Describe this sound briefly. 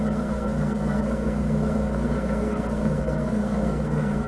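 A motor cruiser's engine runs at a steady low cruising speed, giving an even, unchanging drone.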